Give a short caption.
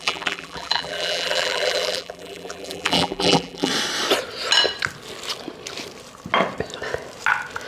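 Close-up eating sounds of a person sucking and gnawing at a braised sheep bone for its marrow: wet sucking and slurping stretches broken by sharp crunches and clicks of teeth on bone.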